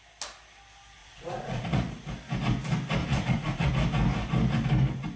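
Hand jab saw sawing through drywall in quick back-and-forth strokes. The sawing starts about a second in and stops abruptly near the end.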